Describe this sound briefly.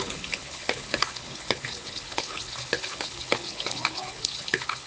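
Chopped red onions sizzling in hot oil in a metal pot, with a spoon stirring and clicking against the pot.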